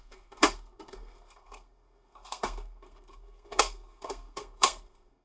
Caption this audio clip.
Sound effects > Objects / House appliances
OBJCont-Blue Snowball Microphone, CU Lunchbox, Metal, Open, Close Nicholas Judy TDC
A metal lunchbox opening and closing.
open, Blue-Snowball, close, metal, lunchbox, Blue-brand, foley